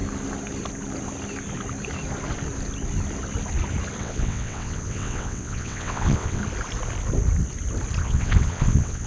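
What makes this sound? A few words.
wind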